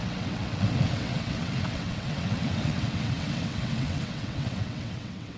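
Beehive Geyser erupting: the steady rushing hiss of its water and steam column, with a fluttering low rumble of wind on the microphone. The hiss eases a little near the end.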